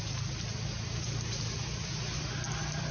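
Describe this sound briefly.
A steady low mechanical hum with a few faint high ticks.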